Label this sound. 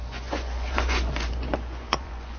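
hook pick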